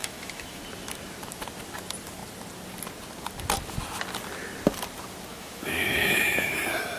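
Handling noise from a camcorder being swung through tree branches: scattered clicks and small knocks, a few dull thumps, then a louder scraping rustle lasting about a second and a half near the end.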